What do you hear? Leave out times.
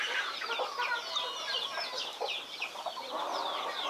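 Chickens clucking with a busy, continuous chatter of short, high chirps.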